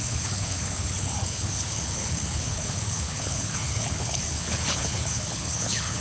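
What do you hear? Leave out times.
Steady high-pitched insect drone of crickets or cicadas over a low rumble.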